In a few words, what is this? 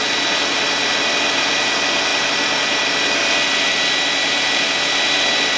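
air pump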